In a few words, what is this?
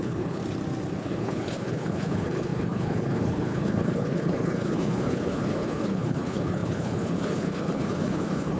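motor scooter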